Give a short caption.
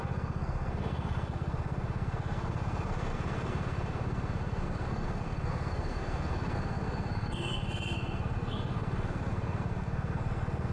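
Road noise from a drive through city traffic: a steady, loud low rumble of vehicle and road.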